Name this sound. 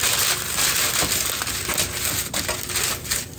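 parchment paper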